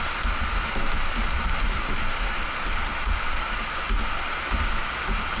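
Typing on a computer keyboard: a run of irregular key clicks as a short command is typed out.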